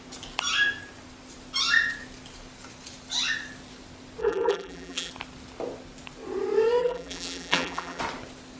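Kittens mewing: short, high, thin calls about once a second, a few of them lower and drawn out.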